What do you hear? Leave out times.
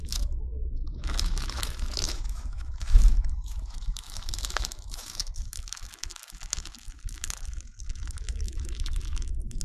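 Crunchy bingsu slime being worked by hand, giving a dense crackling crunch. It comes in runs broken by a few brief pauses.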